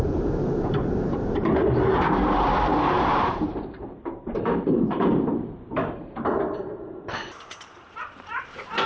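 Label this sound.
diesel engine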